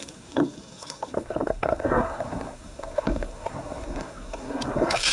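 Water sloshing against a kayak as a catfish is released over the side, with a few knocks on the hull. About four and a half seconds in comes a loud rush of splashing water.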